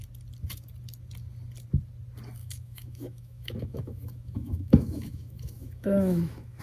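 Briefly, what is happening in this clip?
Avalanche slime of clear and white glue being stretched, folded and kneaded by hand, giving scattered sticky clicks, squelches and a few sharper snaps over a low steady hum.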